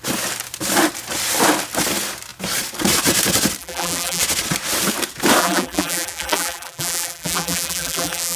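Sawdust scrubbed around by hand against the bottom of a plastic oil drain pan, wiping up the leftover oil: irregular scratchy, rustling strokes.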